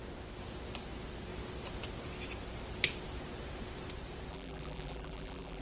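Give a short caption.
Thin metal foil shield being peeled off its adhesive from a Leap Motion controller's casing: faint, scattered crinkling clicks.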